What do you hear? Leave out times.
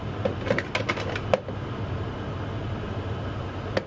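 Hard plastic clicking and knocking as a Combi microwave steam sterilizer case is opened and its smaller inner case lifted out and handled.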